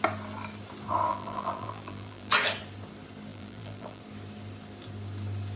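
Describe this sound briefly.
Frying pan sizzling as canned whole peeled tomatoes are poured into browned eggplant and stirred with a wooden spoon, with a few sharp knocks.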